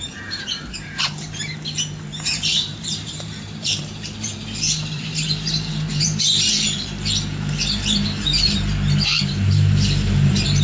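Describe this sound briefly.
Sun conures chirping and squawking in short, repeated high calls.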